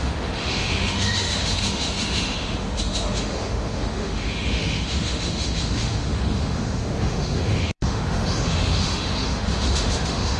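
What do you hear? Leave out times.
Small songbirds singing in repeated phrases of quick, high chirps and trills, over a steady low rumble of outdoor background noise.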